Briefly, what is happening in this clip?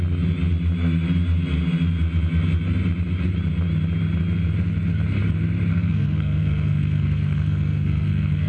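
Multirotor drone's electric motors and propellers humming steadily, heard from the drone's own on-board camera.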